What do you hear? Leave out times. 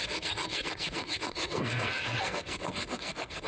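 Cheap hand pruning saw cutting through dead, dry standing wood in quick, even rasping strokes.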